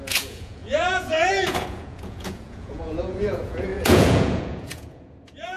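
A 12-gauge pump shotgun firing a single three-inch magnum buckshot load about four seconds in, a heavy blast with a long echo in an indoor range. Sharper, shorter gunshots crack near the start and again a little later.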